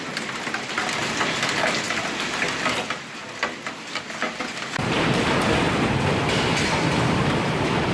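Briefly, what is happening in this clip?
Hailstorm: a dense clatter of hailstones striking buildings and the ground, mixed with heavy rain.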